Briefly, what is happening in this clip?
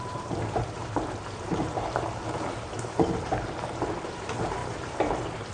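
Bottle gourd and tomato stew in water and oil sizzling and bubbling in a pan as it is brought to the boil. A spatula knocks and scrapes against the pan at irregular moments.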